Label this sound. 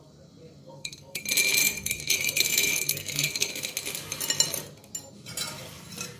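spoon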